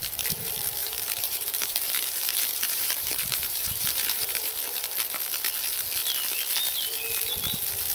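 Outdoor ambience: a low, uneven rumble of wind on the microphone with soft, irregular pattering ticks, and a small bird chirping a few times about six seconds in.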